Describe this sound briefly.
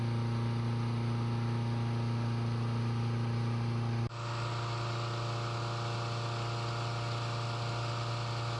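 Petrol-engine inflator fan running steadily, blowing cold air into a hot-air balloon envelope during cold inflation. The engine note shifts abruptly several times.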